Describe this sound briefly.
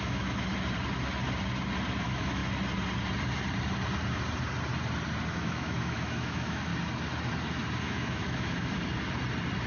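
Homemade magnet-crankshaft machine running steadily under a 12-volt DC electric starter motor, its flywheel and crankshafts spinning with an even mechanical hum.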